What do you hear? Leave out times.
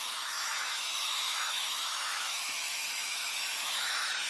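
Hot-air dryer brush running on a steady setting while it is drawn through hair, giving a constant rushing hiss of blown air.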